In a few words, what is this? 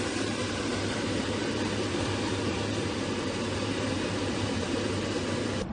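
machine noise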